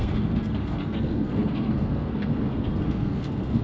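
Steady road and engine rumble inside a moving car, with a few faint ticks. It cuts off suddenly at the end.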